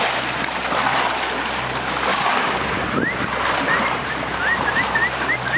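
Wind and choppy sea water rushing past a small boat, with the low steady hum of its idling engine underneath. About halfway through, a quick run of short high chirps begins and carries on to the end.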